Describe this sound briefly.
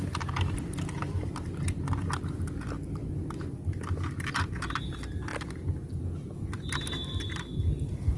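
Scattered small plastic clicks and knocks from a toy garbage truck being handled and turned over in the hand, with its tipping rear bin moved, over a steady low rumble.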